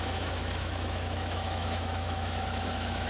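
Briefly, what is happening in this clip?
EMD GR12 diesel-electric locomotive running under load as it hauls a container freight train past.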